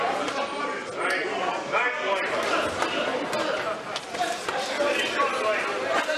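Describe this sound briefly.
Ringside voices and arena crowd calling out during a boxing bout, overlapping and continuous, with a few sharp slaps of gloved punches landing.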